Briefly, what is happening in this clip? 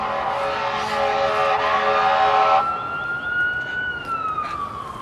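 An emergency-vehicle siren wailing, its pitch slowly rising and falling.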